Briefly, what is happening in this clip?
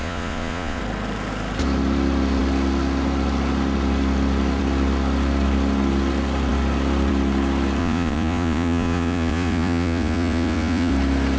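Outboard motor running steadily at constant speed over a hiss of water and wind.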